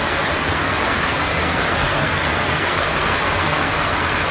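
Torrential rain falling steadily, a dense even hiss of downpour.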